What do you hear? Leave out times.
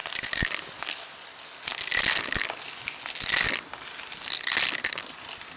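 Vacuum cleaner sucking coins up off a carpet, the coins clattering and rattling up through the hose in repeated bursts over the steady run of the vacuum.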